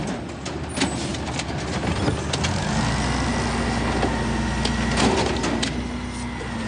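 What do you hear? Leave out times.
Diesel Amrep automated side-loader garbage truck working its arm: the engine revs up to drive the hydraulics and a whine rises, holds and falls through two lift-and-dump cycles. Sharp bangs come as the plastic recycling carts are shaken out into the hopper and set back down.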